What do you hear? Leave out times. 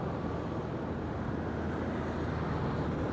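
Street traffic with motorbike engines running and tyres on the road, heard from a moving vehicle.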